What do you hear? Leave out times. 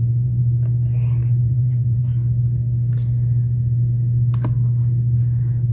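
A steady low hum, over faint scratching and clicks of a colored pencil and a wooden ruler being handled on construction paper.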